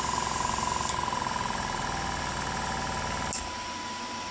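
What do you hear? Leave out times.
Small piston airbrush compressor running with a steady, fast-pulsing hum.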